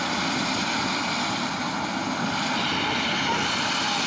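Eurocopter EC130 helicopter running on the ground with its main rotor turning: a loud, steady blend of turbine whine and rotor noise, the high whine a little stronger from about halfway through.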